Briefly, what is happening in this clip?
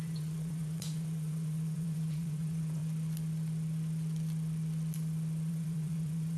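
A steady low hum runs throughout.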